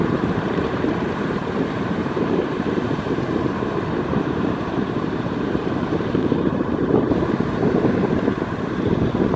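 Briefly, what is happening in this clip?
Kubota M6040SU diesel tractors running steadily under load while their rear rotary tillers churn through flooded paddy mud and water.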